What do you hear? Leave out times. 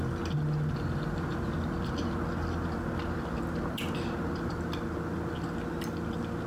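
Close-miked mouth sounds of a person chewing shrimp.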